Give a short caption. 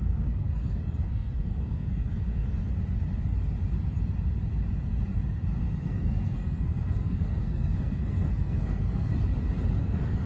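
Freight train of covered hopper cars rolling past close by: a steady low rumble of steel wheels on the rails.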